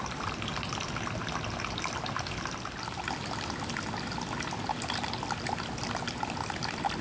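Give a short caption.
Water trickling and splashing steadily.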